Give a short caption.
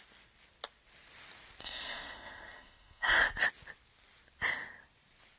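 Close-miked kissing sounds with soft breaths: a handful of short lip smacks.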